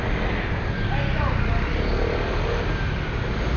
Tianxiang Rd., Zhongshan Dist. - walking on the Road
walking in the Tianxiang Rd., from Minquan W. Rd., From the intersection into the small roadway Traffic Sound, Binaural recordings, Zoom H4n+ Soundman OKM II